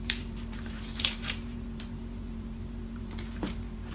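Hands working a vinyl stripe decal onto a plastic football helmet shell: a few short, faint rustles and scrapes of fingers and decal backing, over a steady low hum.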